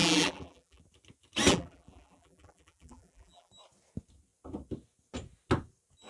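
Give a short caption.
Cordless drill running in three short bursts into an old wooden beam, its motor whine rising and falling within each burst. Small knocks and handling clicks come between the bursts.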